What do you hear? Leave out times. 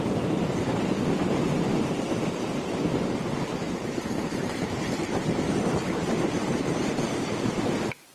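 Wind rushing over a helmet-mounted camera microphone on a scooter riding at speed.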